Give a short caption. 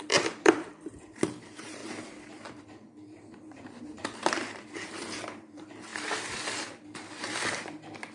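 Clicks and knocks of a red plastic art-set case being unlatched at its snap clasp and opened.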